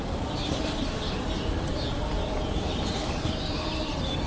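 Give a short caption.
Outdoor ambience with small birds chirping throughout in many short high calls.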